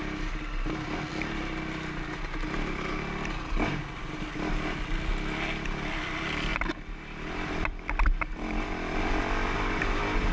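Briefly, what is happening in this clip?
Motocross dirt bike engine running and revving as it is ridden, pitch rising and falling.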